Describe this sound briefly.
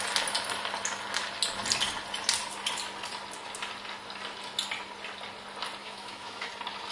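Rice-and-semolina vadas (garelu) deep-frying in hot oil in a kadai: a steady sizzle full of small crackles and pops.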